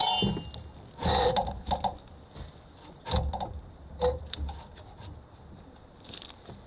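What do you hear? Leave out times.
Irregular knocks, metallic clinks and rattling as the log-loaded forestry trailer's metal bunk and stakes are handled.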